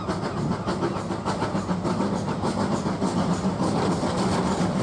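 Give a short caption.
A heritage passenger train of chocolate-and-cream coaches passing close by, wheels clicking rhythmically over the rail joints.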